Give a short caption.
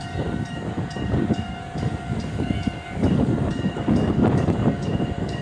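Izuhakone Railway 1300 series electric train (ex-Seibu New 101 series) arriving and braking to a stop: motor and gear whine falling in pitch as it slows, wheels knocking over rail joints.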